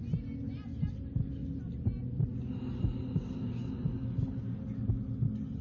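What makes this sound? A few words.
sound effect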